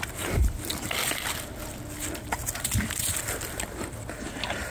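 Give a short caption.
Dogs moving about and nosing through dry leaves on grass: scattered light rustles and crunches.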